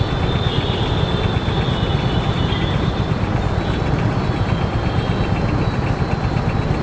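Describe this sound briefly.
Steady road and engine noise from a vehicle being driven, heaviest in the low range, with a few brief high tones over it.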